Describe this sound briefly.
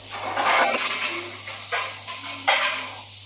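Kitchen utensils and bowls clinking, scraping and knocking during food preparation, with a few sharp knocks and some short rushing noises, over a steady low hum.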